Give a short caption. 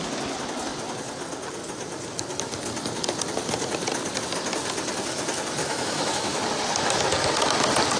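1/32 scale live-steam model of NSWGR 38 class Pacific 3820 running with a goods train, a quick patter of small clicks over a steady wash of sound.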